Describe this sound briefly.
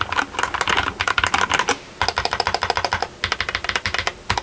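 Fast typing on an AJAZZ AC064 compact mechanical keyboard with an aluminium alloy case, the key switches clacking in quick runs with a few short pauses.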